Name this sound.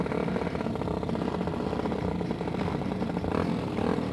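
motorcycle engine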